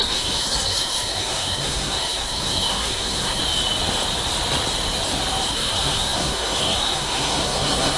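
Outdoor ambience: a steady high-pitched insect chorus, with a few short high whistles about four and seven seconds in.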